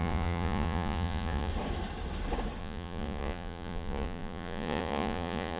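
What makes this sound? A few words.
freight train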